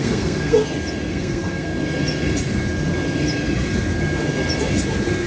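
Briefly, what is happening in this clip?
Coal train's gondola cars rolling past close by: a steady heavy rumble of steel wheels on rail, with scattered clicks and knocks and a thin steady high tone running above it.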